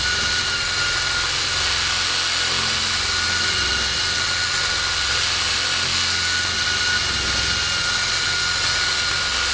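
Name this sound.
reciprocating saw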